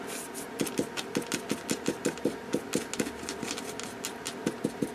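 Paintbrush dabbing paint onto a textured plaque: a quick run of short soft taps, about five a second, starting about a second in.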